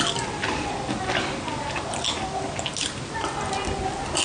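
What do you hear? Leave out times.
Close-up chewing and crunching of a fried potato tot, with wet mouth clicks.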